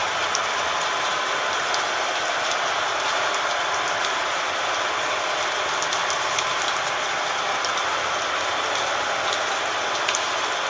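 Gentle rain falling steadily: an even hiss with many small, separate drop ticks scattered through it.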